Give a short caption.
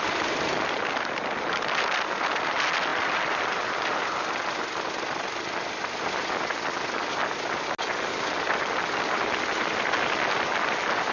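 Go-kart engine running at speed, half buried in a steady rush of wind noise.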